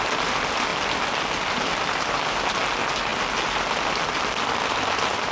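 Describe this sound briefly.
Heavy rain falling steadily on the fabric of an Idoogen Stardome tent, an even, unbroken patter.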